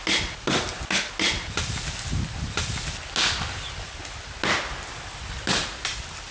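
Axe strikes on a rotten birch trunk, sharp chopping knocks. A quick run of about six blows comes in the first two seconds, then a few more about a second apart.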